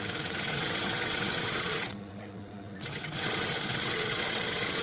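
High-speed industrial lockstitch sewing machine running steadily as it stitches a straight seam through fabric. It stops about two seconds in and starts again about a second later.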